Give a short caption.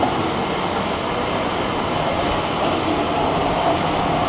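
Split-frame pipe cutoff and beveling machine running, its rotating ring carrying the tool post around a large-diameter steel pipe, with a steady mechanical running noise.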